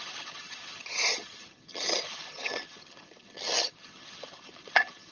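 A person breathing while eating: four short breathy sounds about a second apart, then a small click near the end.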